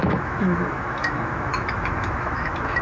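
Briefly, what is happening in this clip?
A spoon clinking and scraping against a bowl as food is scooped and eaten.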